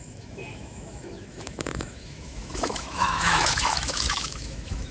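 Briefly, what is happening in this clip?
Water splashing and sloshing in a plastic tub as hands handle the fish in it, with a few louder splashes.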